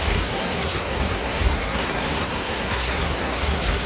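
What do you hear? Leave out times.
Steady rain falling on a clay-tiled roof and leafy shrubs, an even hiss of many drops that holds without a break.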